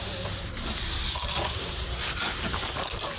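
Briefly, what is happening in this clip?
Irregular scraping and rubbing strokes of a hand tool against rough cement plaster on a wall edge.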